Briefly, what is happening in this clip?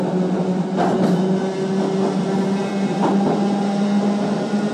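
Inside a Class 483 (ex-London Underground 1938 Stock) electric train on the move: the traction motors whine, rising slowly in pitch as the train gathers speed.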